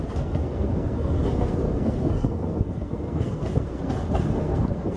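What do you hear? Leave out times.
Passenger train running on the rails, a steady rumble with wheels clicking and knocking over rail joints, heard from an open carriage window.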